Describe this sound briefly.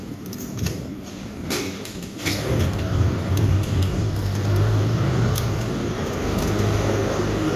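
A torque wrench ratchets and clicks on cylinder-head bolts.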